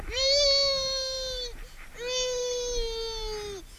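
A young child's voice close to the microphone: two long, level-pitched wails of about a second and a half each, the second starting about two seconds in.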